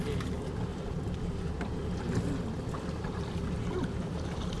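Wind buffeting the microphone over water lapping against a small boat's hull: a steady low rumble with a few faint ticks.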